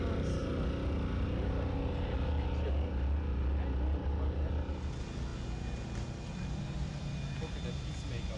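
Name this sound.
race car engine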